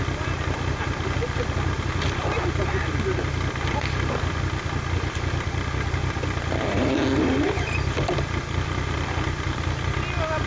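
Snowmobile engine idling steadily, with quiet voices early on and a couple of sharp knocks about seven and a half seconds in.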